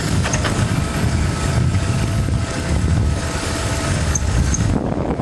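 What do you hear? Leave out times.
BMW GS motorcycle riding along a mountain road: the engine is running under heavy wind rush on the microphone.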